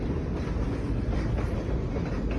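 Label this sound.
freight train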